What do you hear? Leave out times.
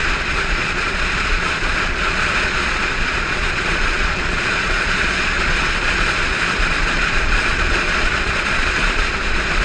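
Steady wind rush on the camera of a motorcycle cruising at road speed, with the engine's low drone underneath, unbroken throughout.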